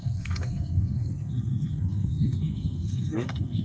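Outdoor ambience: a steady low rumble with faint bird chirps in the middle, and a few light clicks.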